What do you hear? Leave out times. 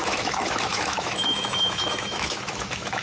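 Koi crowding at the pond surface around a hand, splashing and churning the water in a dense, irregular patter.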